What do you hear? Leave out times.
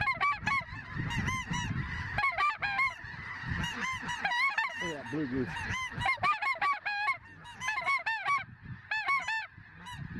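A large flock of snow geese calling, many overlapping arching honks running on without a break.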